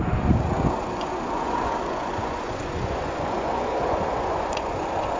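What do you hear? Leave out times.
Airliner jet engines on the airfield.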